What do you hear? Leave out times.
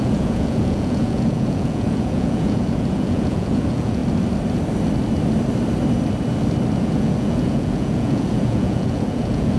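Airliner cabin during the takeoff roll and liftoff: the jet engines at takeoff power make a loud, steady rumble that holds unbroken throughout.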